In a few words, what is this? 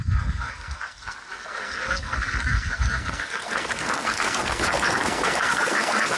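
ducks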